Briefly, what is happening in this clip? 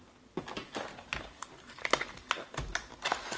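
Hands handling trading-card hobby boxes and sealed card packs: wrappers crinkling and tearing, with scattered light clicks and taps of cardboard and card stock.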